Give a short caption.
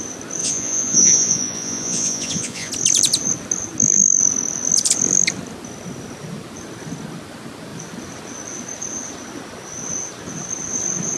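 Broad-tailed hummingbird wing trill from birds coming and going at a feeder.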